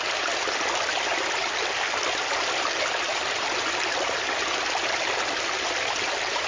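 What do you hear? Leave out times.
Shallow brook running and splashing over rocks: a steady, even rush of water with little low rumble.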